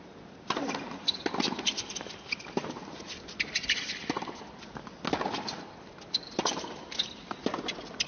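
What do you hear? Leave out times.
Tennis rally: tennis balls struck by rackets and bouncing on a hard court at a steady back-and-forth pace, with a few brief shoe squeaks.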